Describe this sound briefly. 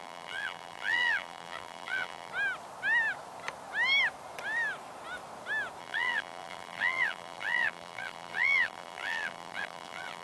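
Newborn kitten mewing over and over.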